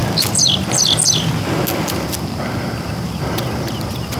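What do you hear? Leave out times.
Wild turkey yelping.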